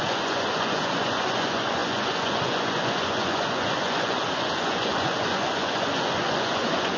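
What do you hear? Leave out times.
South Fork of the Kern River flowing over shallow, rocky riffles: a steady rush of water.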